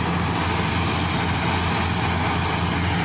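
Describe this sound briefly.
New Holland combine harvester running steadily while it cuts and threshes standing wheat: a loud, even engine drone with a strong low hum and the rush of the threshing works, blowing chaff out the back.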